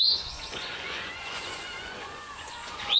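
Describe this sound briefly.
Songbirds singing.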